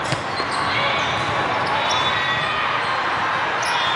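A volleyball served with a sharp hand slap about a third of a second in, then volleyball contacts and bounces over the steady din of a large, crowded sports hall.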